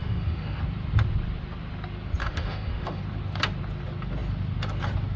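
Scattered sharp clicks and light taps of hard plastic being handled as a replacement amber grille marker light is worked into its mount, over a steady low hum.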